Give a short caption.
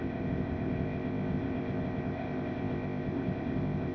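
Airliner cabin noise in flight: a steady drone of engines and rushing air with a constant hum of several steady tones.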